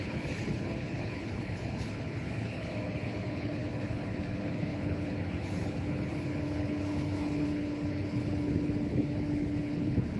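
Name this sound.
machinery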